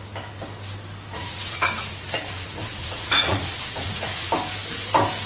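Chopped onion frying in hot oil in a steel kadhai, the sizzle starting suddenly about a second in and holding steady. A spatula scrapes and stirs through it in repeated strokes.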